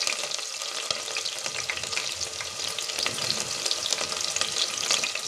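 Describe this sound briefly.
Chopped onions frying in hot oil in an aluminium pressure cooker: a steady, crackling sizzle.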